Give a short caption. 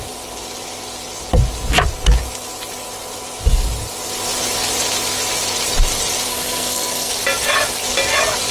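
Frying sizzle in a pan, heard in two long stretches of crackling hiss. Between and across them come sharp knocks and taps of kitchen utensils, the loudest sounds.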